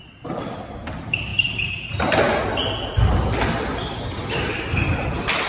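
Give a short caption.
Squash rally.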